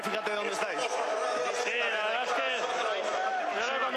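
Mostly speech: men's voices talking over arena crowd noise.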